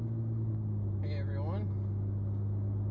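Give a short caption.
Steady low drone of a pickup truck's engine and road noise heard from inside the cab while driving.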